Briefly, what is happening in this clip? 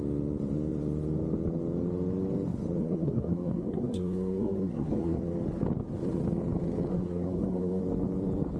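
Kawasaki Ninja ZX-4RR's 399 cc inline-four engine running hard on the road. Its note climbs and falls back in pitch several times as the bike accelerates through the gears.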